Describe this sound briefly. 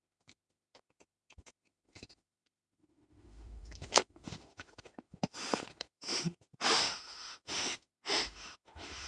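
A few faint mouth clicks from chewing.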